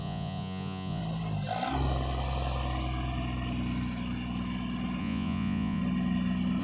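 Kubota compact tractor's diesel engine running steadily while its front loader works. The engine note shifts abruptly about one and a half seconds in and again near the end.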